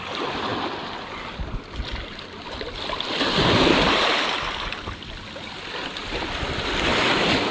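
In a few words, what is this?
ocean waves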